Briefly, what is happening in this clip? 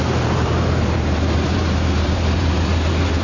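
Old Chevrolet Suburban's engine idling steadily, a constant low hum with hiss over it.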